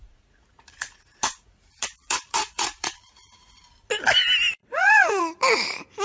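A quick run of about eight short, sharp mechanical clicks, followed by a few cat meows that rise and fall in pitch near the end.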